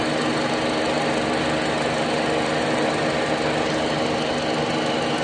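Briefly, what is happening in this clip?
2005 Honda Civic's four-cylinder petrol engine idling steadily, heard close up in the engine bay, while its loose intake air temperature sensor connector sets code P0113 (intake air temperature circuit high voltage).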